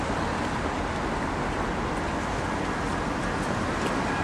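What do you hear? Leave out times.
Steady road-traffic noise, an even unbroken rush.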